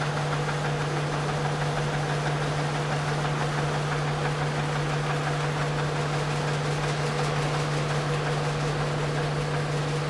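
Earthquake shake table running under a 400 gal test shake: a steady machine hum over a constant noise, unchanging throughout, with no knocks or impacts.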